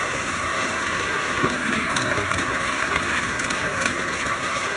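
Model railway train running past on metal track: a steady whirring of its electric motor and wheels, with a few light clicks as the wheels cross rail joints.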